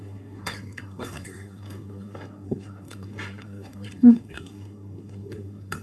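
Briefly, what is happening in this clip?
Close-miked chewing of crisp lettuce salad in a creamy dressing: crunching and wet mouth sounds, with a few sharp clicks of the fork on the plate. A steady low hum runs underneath.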